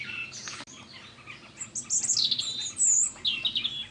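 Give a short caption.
Small birds chirping and singing.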